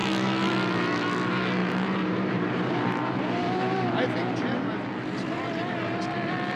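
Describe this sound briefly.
Racing UTV engines running hard and revving up and down, their pitch rising and falling with the throttle.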